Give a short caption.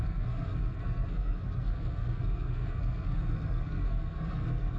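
Radial piston engines of a C-47 transport running at a steady idle, a loud continuous low drone with no change in speed.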